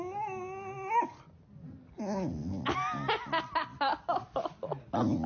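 A dog vocalizing in protest: a long, wavering whine-howl for about the first second, then after a short pause a falling call and a quick run of short yips and grumbles, with a lower growl-like call near the end.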